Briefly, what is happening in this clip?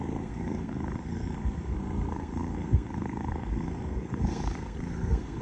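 Orange tabby kitten purring steadily close to the microphone, with a few soft knocks along the way.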